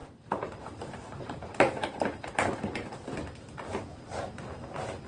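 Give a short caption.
Handling noises from a cardboard advent calendar box being worked open: scattered short clicks and rustles of cardboard and plastic.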